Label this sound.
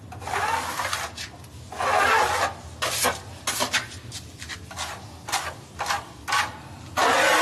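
putty knife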